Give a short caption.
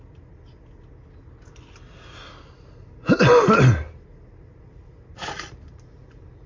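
Scattered light clicks and taps from handling parts and tools at a repair bench.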